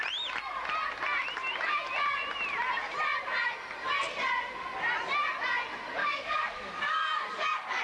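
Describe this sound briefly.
An audience cheering and shouting, with many high-pitched voices calling out in short, overlapping whoops and shouts.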